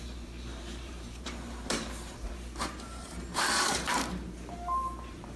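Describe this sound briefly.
Brother MFC-J875DW inkjet printer running a print head cleaning cycle to clear its clogged black nozzles.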